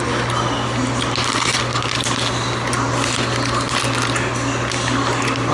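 Plastic Skittles candy bag crinkling as it is handled, in irregular crackles from about a second in until about four and a half seconds, over a faint steady low hum.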